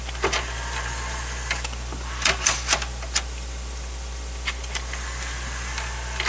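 Short clicks and light knocks from a disc player's tray as a CD is set into it and the tray slides shut, the loudest click about two and a half seconds in and a few more near the end, over a faint steady low hum.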